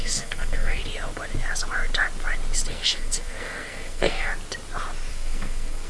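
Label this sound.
whisper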